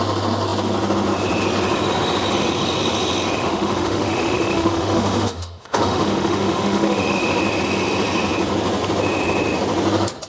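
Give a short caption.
Milling machine running, its five-flute end mill side-milling a small mild-steel part to length in light passes: a steady motor and spindle sound with a high whine that comes and goes.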